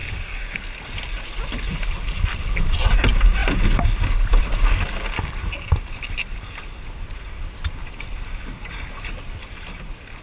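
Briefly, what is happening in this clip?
Water rushing and splashing along the hull of a small sailboat under way, with gusty wind noise on the microphone.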